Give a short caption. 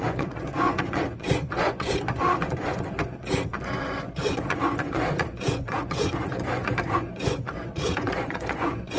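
Cricut Maker cutting machine running a cut: the tool carriage's motors whirring in short changing runs as the head moves along its rail, with frequent sharp irregular clicks, while the blade cuts a design out of card.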